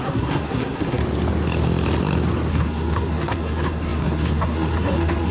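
A horse's hooves on a sand arena as it trots and canters loose: soft, irregular hoofbeats over a steady low rumble.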